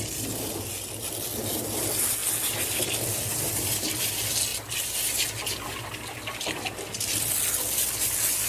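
Handheld grooming-tub sprayer hosing water through a wet dog's coat to rinse out shampoo: a steady hiss of spray with water splashing and running into the stainless steel tub.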